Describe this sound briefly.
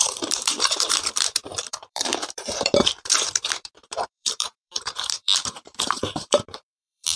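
Two people eating crisp fried panipuri shells quickly: a dense, uneven run of crunching as the puris are cracked and bitten, mixed with chewing.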